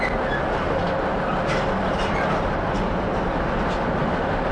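Container wagons of an intermodal freight train rolling past: a steady rumble of steel wheels on rail, with irregular clicks as wheels cross rail joints and a few faint brief wheel squeals.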